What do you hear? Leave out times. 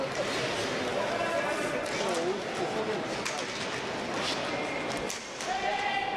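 Inline hockey arena during play: a steady hubbub of crowd and player voices with calls and shouts, broken by sharp clacks of sticks striking the puck.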